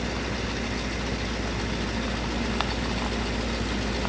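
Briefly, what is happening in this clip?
Utility bucket truck's engine running as the truck drives slowly, in several spliced clips that change abruptly.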